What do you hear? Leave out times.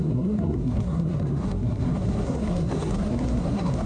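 Twin outboard motors of a towboat running steadily under load while towing a 41 ft yacht, a continuous low engine drone.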